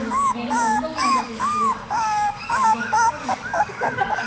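Newborn Border Collie puppies, about 17 days old, whimpering and squealing: a quick run of short, high, arching cries, a few each second, without a break.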